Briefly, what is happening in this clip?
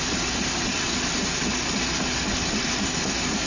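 An engine idling steadily with an even pulse, over the steady hiss and splatter of a hose jet spraying water onto an excavator's steel tracks.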